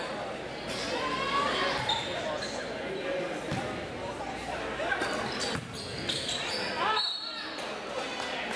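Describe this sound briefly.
Basketball dribbled on a hardwood gym floor, the bounces heard over the chatter of the crowd in a gymnasium.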